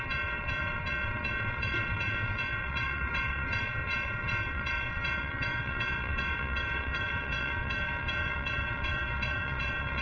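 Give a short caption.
Railroad crossing warning bell ringing continuously in a rapid, even pattern of dings while the crossing signals are activated, warning of an approaching train.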